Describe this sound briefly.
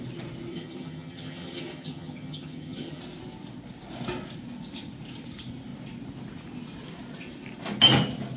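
Dishwashing at a kitchen sink: water from the tap running and splashing, with sharp clatters of dishes and a metal tray being handled.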